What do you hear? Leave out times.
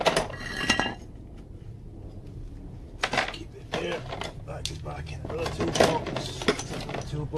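Metal hand tools clattering and clinking as they are put away into a toolbox, an irregular run of sharp knocks, some left ringing.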